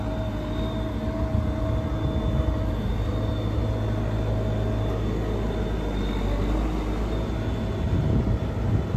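JCB 214 backhoe loader's diesel engine running steadily, with a held whine over the low rumble. The sound turns rougher and a little louder near the end.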